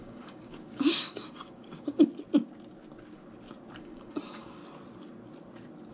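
Close-miked chewing of escargot: soft, wet mouth sounds, with a louder smack about half a second in and a quick cluster of three more just after two seconds.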